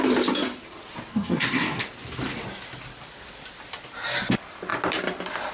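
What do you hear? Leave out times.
Handling noises of a laptop and its cables on a wooden desk: scattered clicks and knocks.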